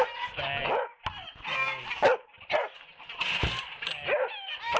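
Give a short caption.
Canada goose honking in a rapid series of short, loud calls.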